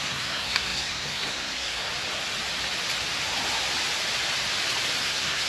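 Steady outdoor hiss of wind and small waves rippling on the water around a boat, with a few faint clicks.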